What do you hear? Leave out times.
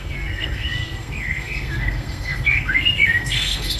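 Dawn chorus: Eurasian blackbirds singing.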